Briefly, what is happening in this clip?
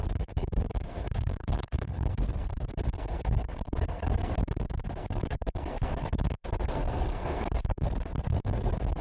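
Loud, steady rumble of a moving train hauled by an SP42 diesel locomotive, heaviest in the low end, with the sound cutting out for an instant a few times.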